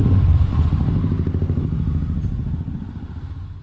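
Motorcycle engine running at low road speed, a steady low pulsing that fades away over the last second or so.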